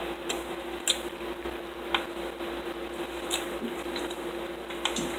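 A quiet room with a steady low hum and a handful of faint, scattered clicks and small taps.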